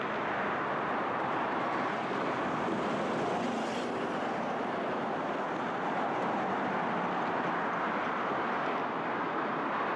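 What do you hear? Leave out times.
Boeing 787-9 jet engines on final approach and landing: a loud, steady roar of jet noise.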